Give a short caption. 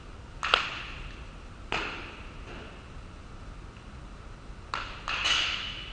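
Baseball smacking into leather gloves during live pitching: several sharp pops, each echoing through the gymnasium.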